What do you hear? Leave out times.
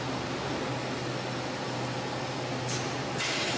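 Bottled-water production line machinery running.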